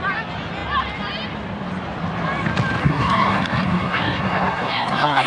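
Ground ambience of a rugby league match: a steady crowd hum with scattered short calls and shouts from players on the field.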